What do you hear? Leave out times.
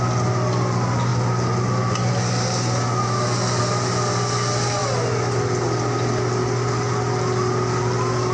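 Heavy diesel machinery of a floating crane running with a steady drone, while a winch whine falls in pitch and rises again as the grab bucket is hoisted and swung.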